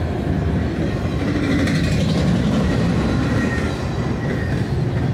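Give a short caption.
A Union Pacific autorack freight train's cars rolling past close by: a steady loud rumble and clatter of steel wheels on the rails.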